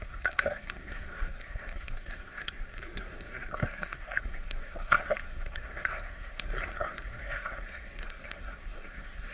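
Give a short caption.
Muffled underwater sound picked up through a GoPro's waterproof housing: a continuous crackle of many small irregular clicks over a low water rumble.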